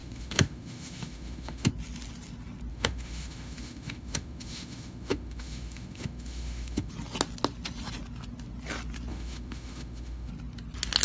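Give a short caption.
Slime being squeezed and kneaded by hand, giving small scattered pops and clicks.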